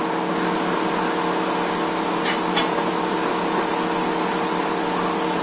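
Steady electrical hum: several held tones over a constant hiss, with two faint clicks close together about halfway through.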